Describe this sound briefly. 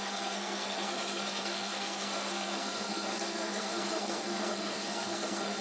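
Small electric pellet mill running steadily under load while rabbit feed mix is fed into its hopper and pressed into pellets: a constant motor hum with a rough mechanical noise over it.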